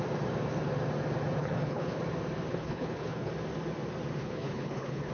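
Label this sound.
bus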